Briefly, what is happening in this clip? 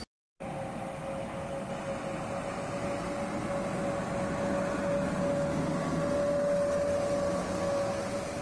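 An EP09 electric locomotive and its passenger coaches run past on the rails with a steady rumble of wheels on track.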